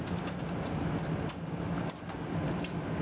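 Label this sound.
puppy claws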